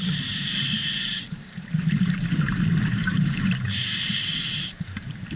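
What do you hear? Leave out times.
A scuba diver breathing through a regulator underwater.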